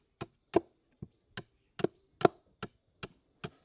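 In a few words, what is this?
machete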